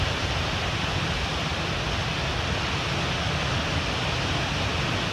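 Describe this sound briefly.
Steady wash of ocean surf breaking below, with wind rumbling on the microphone.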